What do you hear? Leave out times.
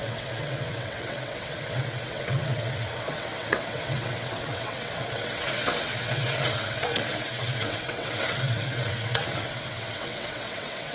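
Onion-tomato masala sizzling in an aluminium pressure cooker as whole stuffed brinjals go in and are stirred with a wooden spatula, with a few light knocks against the pot.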